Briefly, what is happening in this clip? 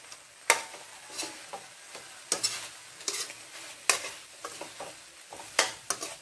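Metal spatula and slotted spoon knocking and scraping against a metal wok while chicken pieces are stirred in sauce.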